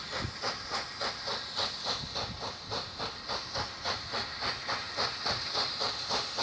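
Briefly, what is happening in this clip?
USA Transportation Corps S160 2-8-0 steam locomotive working a passenger train towards the listener, its exhaust beating in a fast, even rhythm over a constant hiss of steam, growing steadily louder as it approaches.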